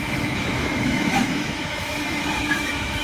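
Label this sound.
freight train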